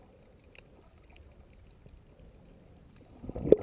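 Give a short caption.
Sea water heard by a submerged camera.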